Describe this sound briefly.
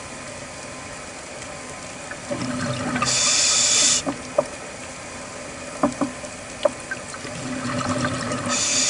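Diver breathing through a scuba regulator, heard underwater.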